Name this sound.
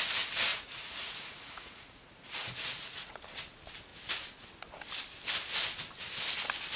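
plastic bag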